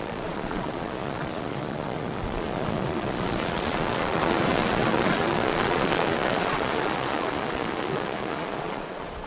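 Steady rushing noise with no distinct tones, swelling about three and a half to five and a half seconds in and fading near the end.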